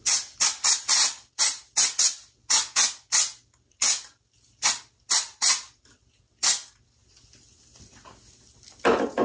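Batiste aerosol dry shampoo sprayed in a quick series of about fifteen short hissing puffs, stopping about six and a half seconds in.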